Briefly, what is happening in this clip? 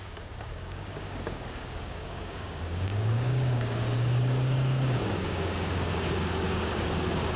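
Toyota Hilux Arctic Trucks pickup's engine working as it drives off-road.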